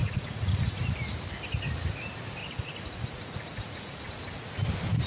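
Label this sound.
wind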